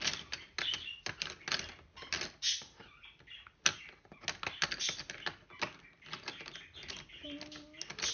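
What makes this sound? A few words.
pencil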